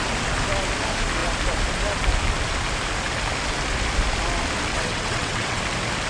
piazza cavour is the main traffic node in Foggia, five roads meet in a roundabout in the middle of the square with a big fountain in it.